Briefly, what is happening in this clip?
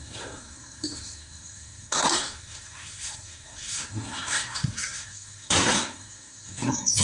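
Kitchen clatter.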